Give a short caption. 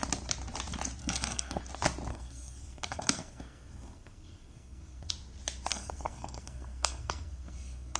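Plastic whey-protein pouch crinkling as it is handled and turned over.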